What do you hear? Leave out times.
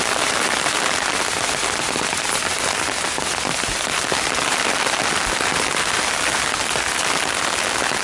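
Heavy rain, a downpour, falling on a paved footpath and the surrounding trees and grass: a dense, steady hiss of drops with scattered louder drips.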